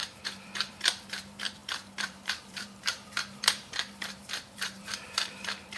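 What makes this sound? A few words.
pepper mill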